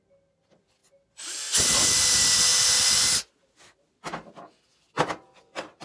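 Makita 18V cordless drill drilling through a wooden insert blank into a scrap backer board: it starts softly, runs at full speed with a steady high whine for about two seconds, and stops. Several short knocks and clatter follow as the drill and wood are handled and set down on the wooden bench.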